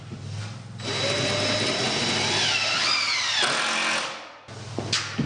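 Power drill run into the wooden wall framing for about three seconds, its motor whine sagging in pitch near the end as it takes load. A couple of sharp knocks follow near the end.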